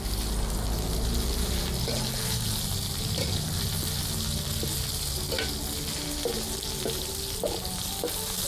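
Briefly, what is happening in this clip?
Fried tofu sizzling as it is stir-fried in a steel wok, with a metal spatula scraping and knocking against the pan.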